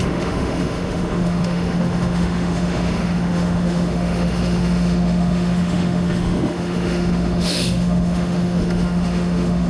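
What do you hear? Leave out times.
Boat engine idling with a steady low hum.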